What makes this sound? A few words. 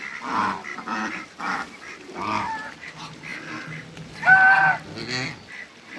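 goose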